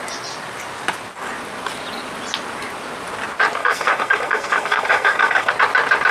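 Steel spoon beating thick rice batter mixed with curd in a stainless steel bowl. After a faint click or two, a rapid rhythmic run of stirring strokes, several a second, starts about three and a half seconds in.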